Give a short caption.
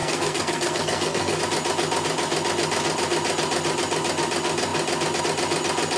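CNY E900 computerized embroidery machine stitching a design, the needle running at a fast, even rate as the embroidery unit moves the hoop.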